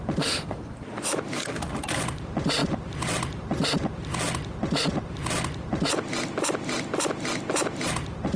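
A steady drum beat: a heavy kick drum about once a second with lighter hits between, about two a second in all.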